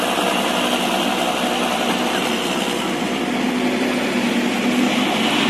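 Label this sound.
excavator engine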